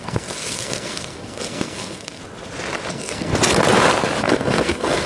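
Footsteps crunching and rustling through dry fallen oak leaves, quieter about two seconds in, then a louder stretch of crunching just before four seconds in.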